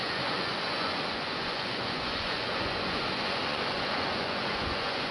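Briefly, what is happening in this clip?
Stormy sea surf: a steady, even rush of breaking waves.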